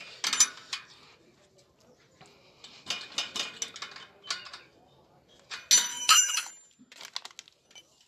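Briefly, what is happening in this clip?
Metal clinking and tapping from tools on a bicycle's rear hub and axle parts during a freewheel and hub job.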